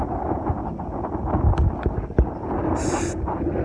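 Wind buffeting the phone's microphone, a gusty low rumble throughout, with a short high hiss about three seconds in.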